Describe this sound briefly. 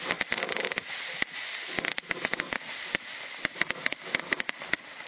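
Aerial fireworks crackling and banging in rapid, irregular volleys.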